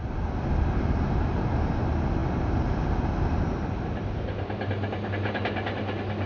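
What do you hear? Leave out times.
Heavy industrial plant machinery running with a steady rumble.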